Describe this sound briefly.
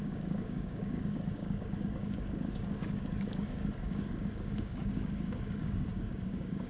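Small boat's outboard motor running at a steady speed, its hum steady over wind and water noise, with the boat under way.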